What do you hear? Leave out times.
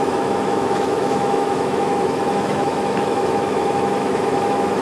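An LNER InterCity 225's Mk4 coaches roll past with a thin, high wheel squeal.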